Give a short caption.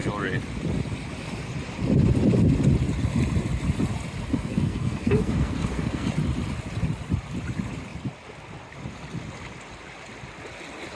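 Wind buffeting a phone microphone on an exposed seashore.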